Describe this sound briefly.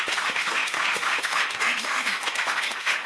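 An audience of seated guests applauding steadily.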